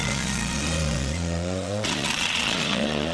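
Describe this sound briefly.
Classic car engines pulling away one after another, among them a jeep and a Triumph TR7. Each engine revs up and changes gear, its pitch rising and dropping repeatedly.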